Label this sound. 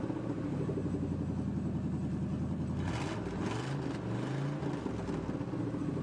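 truck engine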